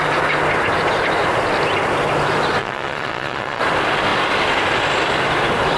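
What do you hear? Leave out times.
John Deere 6105R tractor's four-cylinder diesel running steadily while it drives a fertilizer spreader, heard faintly at a distance with a low steady hum.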